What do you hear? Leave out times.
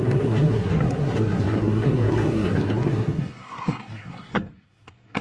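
Road noise inside a moving vehicle's cab: a steady engine and tyre drone on an unpaved road.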